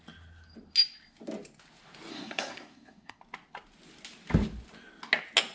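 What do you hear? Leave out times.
Hammer driving a new freeze plug into the cast engine block of an Audi AAN 2.2T engine. A few scattered light taps and clicks come first.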